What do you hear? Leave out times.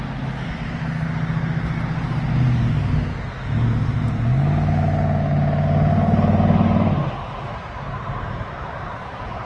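Road traffic.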